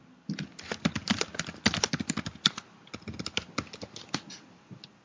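Typing on a computer keyboard: an irregular run of quick key clicks after a short pause, thinning out later, with one louder click near the end.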